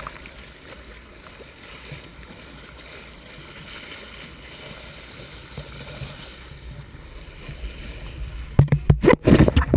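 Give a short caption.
Water rushing and splashing along a small sailboat's hull, with wind on the microphone.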